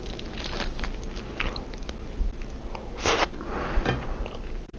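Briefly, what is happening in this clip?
A person chewing and biting pizza close to a headset microphone: many small wet clicks and crunches.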